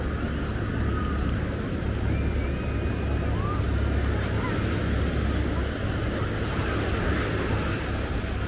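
Steady outdoor street ambience dominated by a continuous low traffic rumble, with faint distant voices above it.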